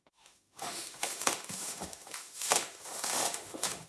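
Plastic cling wrap crinkling and rustling as it is stretched over and pressed around a bowl, starting about a second in.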